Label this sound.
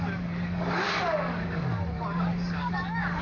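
car engine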